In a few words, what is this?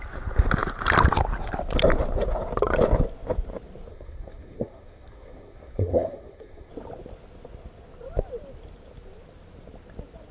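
underwater camera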